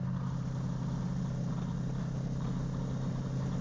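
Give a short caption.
Honda CB500X's parallel-twin engine heard through a Scorpion RED Power slip-on exhaust on the move. The exhaust note climbs in pitch through several accelerations, each ending in a sudden drop at a gear change.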